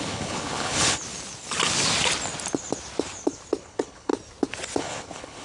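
A quick run of about ten sharp clicks, about four a second, starting about two and a half seconds in, over the soft rustle of grass.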